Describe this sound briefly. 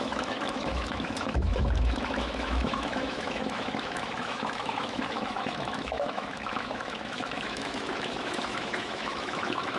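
Chicken wings deep-frying in hot oil in cast iron Dutch ovens.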